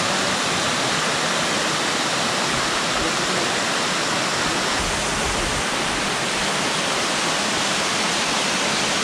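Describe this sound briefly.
Forest birds chirping.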